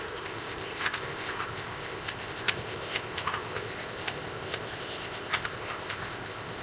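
Pages of a large bound sketchbook being handled and turned, the paper giving irregular sharp clicks and crackles over a steady hiss.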